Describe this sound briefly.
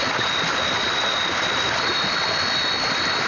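Steady, loud rushing of a river, with a continuous high-pitched trill of night insects on top.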